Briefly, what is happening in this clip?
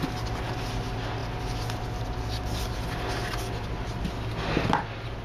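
Cardboard box and foam insert being handled as a solid-state drive is lifted out: light taps and rustles.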